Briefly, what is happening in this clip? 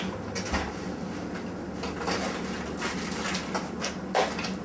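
Scattered light knocks and clinks of dishes and kitchen items being handled on a counter.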